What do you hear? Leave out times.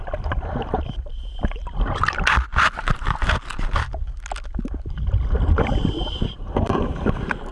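Scuba regulator breathing heard underwater: a short hiss on each inhale.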